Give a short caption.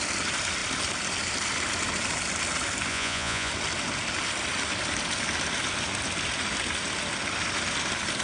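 Creek water pouring over a low concrete spillway: a steady rushing.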